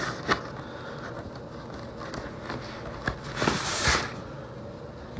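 Card sleeves and paper being handled: a sharp click about half a second in and a brief rustling scrape about three and a half seconds in, over faint background noise.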